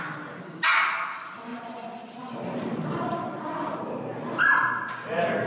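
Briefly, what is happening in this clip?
A dog barking in sharp single barks, about seven in all.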